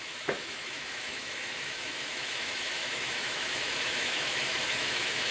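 Beef and vegetables in a soybean-paste sauce with a little stock, simmering in a wok over a gas flame: a steady sizzling hiss that slowly grows louder.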